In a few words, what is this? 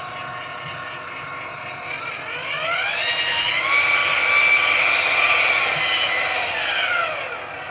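electric motor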